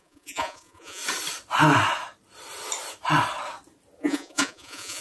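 A man eating spicy ramen noodles close to the microphone: a run of short, breathy slurps and sharp breaths, about eight in all, with a couple of short low voiced grunts about two and three and a half seconds in.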